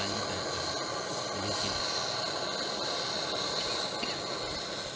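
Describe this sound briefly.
Hand-held gas-cartridge torch burning with a steady hissing flame, heating a copper suction pipe to braze shut a pinhole refrigerant leak.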